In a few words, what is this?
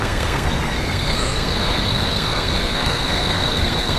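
rain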